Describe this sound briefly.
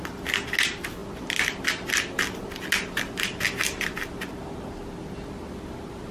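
Hand-turned pepper mill grinding black peppercorns.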